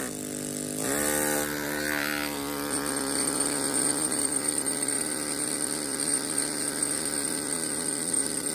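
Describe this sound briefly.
Pneumatic hand machine (air hammer) driving a carbide star chisel against granite, pecking the surface to mimic an axed finish.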